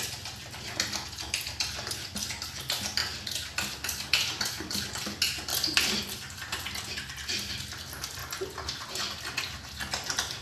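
A young pig eating dry feed pellets from a tray: a fast, uneven run of crunching and clicking.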